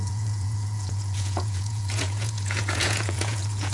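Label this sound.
sizzling butter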